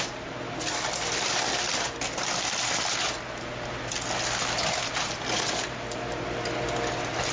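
Aluminium foil and the banana leaves inside it crinkling and rustling in several bursts of about a second each as hands pull the wrapping open.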